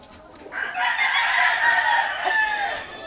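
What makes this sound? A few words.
rooster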